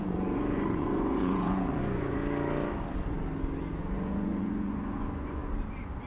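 A motor engine running steadily in the background, a pitched hum that is strongest in the first half, with a few faint scrapes.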